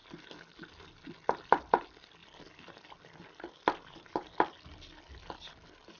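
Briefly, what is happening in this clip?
Chicken, tomatoes and ginger-garlic paste simmering and sizzling in an aluminium pot, a steady faint hiss.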